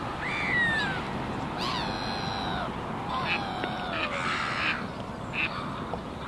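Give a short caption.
Birds at a lakeside giving repeated harsh calls, a dozen or so short calls, several falling in pitch, over the steady hum of distant traffic.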